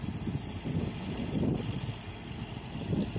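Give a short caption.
Machinery running steadily, like an engine, with irregular low rumbles swelling and fading over it.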